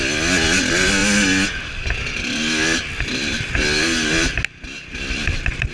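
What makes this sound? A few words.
dirt bike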